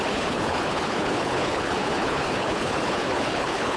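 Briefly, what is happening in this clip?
River rapids rushing below a suspension bridge, with wind buffeting the microphone in the first part.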